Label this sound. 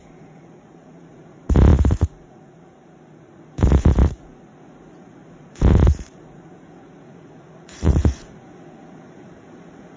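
medical laser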